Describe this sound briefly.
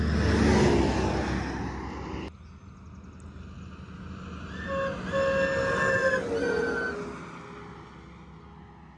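Semi trucks fitted with air train horns blasting multi-note chords as they pass, about four separate blasts, several dropping in pitch as each truck goes by. Underneath is the diesel drone and tyre rush of the passing trucks, broken by abrupt cuts between clips.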